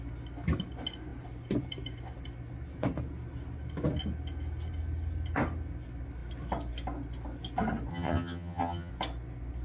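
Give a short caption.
Salad dressing bottles and jars knocking and clinking against each other and the shelves as they are taken out of a refrigerator: about a dozen separate knocks.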